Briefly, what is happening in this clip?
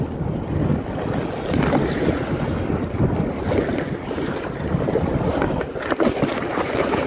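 Choppy lake water slapping and splashing against an inflatable packraft as it is paddled through whitecaps, with wind buffeting the microphone in a steady rush.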